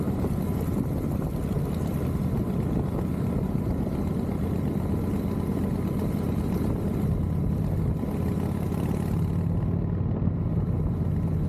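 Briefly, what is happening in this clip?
A motorcycle running steadily on the move, its engine mixed with steady wind noise.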